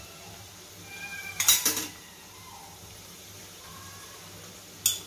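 Metal clatter of a hand-held lemon squeezer as lemon halves are loaded and pressed: a quick run of knocks about one and a half seconds in, then a single sharp click near the end.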